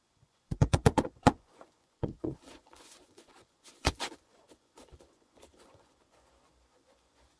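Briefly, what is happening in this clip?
Knocks and thuds on the attic's wooden floorboards and joists as someone moves and handles things.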